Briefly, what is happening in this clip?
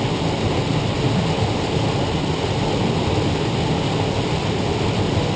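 Steady rushing of a waterfall, an even, unbroken roar of falling water heard from inside a rock tunnel.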